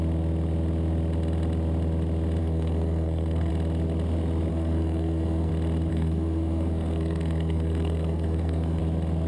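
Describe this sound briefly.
Cessna 152's four-cylinder Lycoming O-235 engine and propeller droning steadily in flight, heard loud from inside the small cabin.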